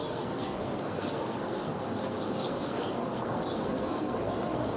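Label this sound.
birds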